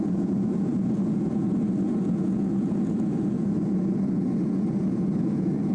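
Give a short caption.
Jet airliner's engines and airflow heard inside the passenger cabin during the climb after takeoff: a loud, steady, low drone.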